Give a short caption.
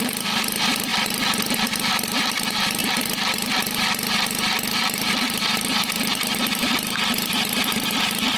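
Scale-model Holt four-cylinder engine running steadily, with a fast, even firing rhythm that holds the same speed throughout.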